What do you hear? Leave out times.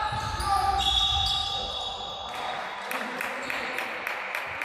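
Basketball game in an echoing sports hall: the ball bounces and shoes knock on the wooden court, under voices calling and shouting.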